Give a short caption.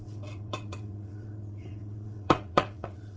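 A kitchen knife trimming pastry and clicking against a glass-ceramic hob: a few light taps.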